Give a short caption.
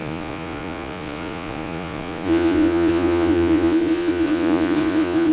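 Boeing 767-300ER jet engines: a steady jet rumble from the climbing airliner.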